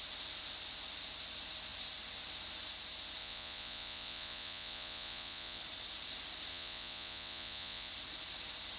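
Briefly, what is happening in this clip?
Small stainless-steel olive paste machine running steadily as it processes olives into paste, separating out the pits and skins: a continuous high hiss over a steady motor hum.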